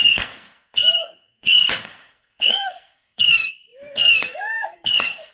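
A firework repeater, such as a roman candle or cake, firing shot after shot at about one every three-quarters of a second. Each shot is a sharp pop with a brief shrill tone that fades quickly.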